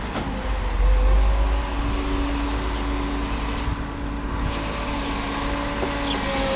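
Bucket truck's engine and hydraulic boom system running steadily with a low hum, swelling into a louder low rumble about a second in.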